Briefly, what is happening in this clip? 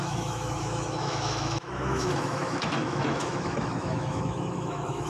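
Diesel engines of a tracked excavator and a dump truck running steadily.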